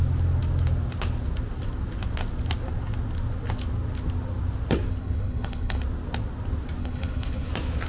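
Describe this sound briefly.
Wood fire in a fire pit crackling, with scattered sharp pops at irregular intervals.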